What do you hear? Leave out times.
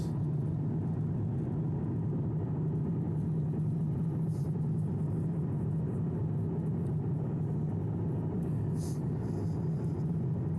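Steady, loud cabin noise of a jet airliner in flight, heard from a window seat: a constant low roar of engines and airflow that does not change. A few faint light ticks sound in the cabin.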